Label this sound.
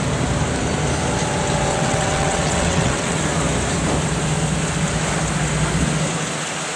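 car engine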